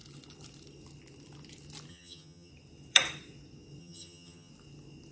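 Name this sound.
room tone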